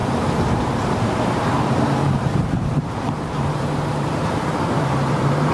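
Strong gusty wind rushing and buffeting the microphone. A low steady hum from passing road traffic comes through in the second half.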